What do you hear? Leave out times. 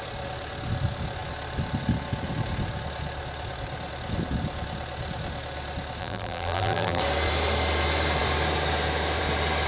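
Diesel engine of a tracked excavator running steadily.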